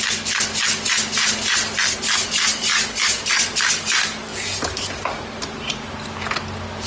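Hand-twisted salt grinder grinding, a regular crunching at about three to four strokes a second that stops about four seconds in, followed by a few light clicks.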